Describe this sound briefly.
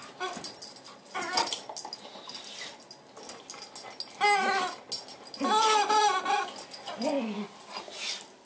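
A dog chewing and shaking a squawking rubber chicken toy, giving out repeated drawn-out squawks between short scuffs and knocks.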